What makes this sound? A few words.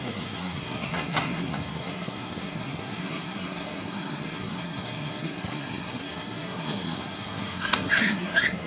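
excavator engine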